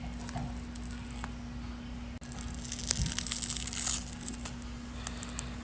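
Black peel-off face mask being pulled off the skin: a faint crackling, tearing sound that thickens about halfway through.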